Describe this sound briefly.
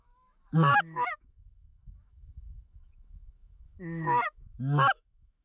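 Canada geese honking: about eight short, loud honks at irregular intervals, some in quick pairs.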